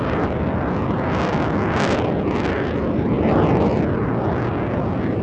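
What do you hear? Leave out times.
Jet aircraft roar laid over the pictures.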